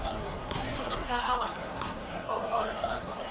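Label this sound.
basketball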